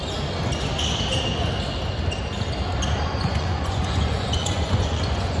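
Basketball dribbled on a hardwood gym floor during play, a run of sharp bounces with short high sneaker squeaks, echoing in a large gym hall.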